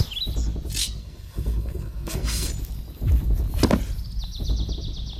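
Birds chirping over a low wind rumble on the microphone, broken by a few scuffling thumps from two people wrestling and falling onto grass, the loudest thud a little over three and a half seconds in. A thin high buzz comes in near the end.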